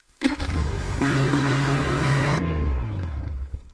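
An engine runs loudly on a steady note from about half a second in; near the end its pitch drops and it fades away.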